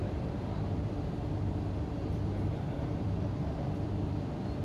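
Steady rumble and low hum inside the car of an MTR Kwun Tong Line Q-Train in service, with a few faint steady tones above the hum and no announcements.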